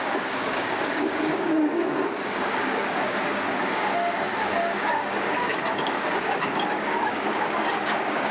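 Loud, steady rush of a flooded river mixed with a working excavator's engine and hydraulics as it tows a jeep through the water on a cable from its bucket. A few sharp metallic clicks and clanks come in the second half.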